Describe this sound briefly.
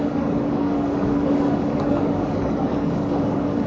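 Busy city street noise, mostly traffic.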